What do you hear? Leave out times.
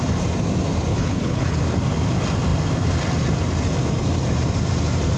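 BNSF diesel locomotive horn sounding four blasts, a chord of several notes.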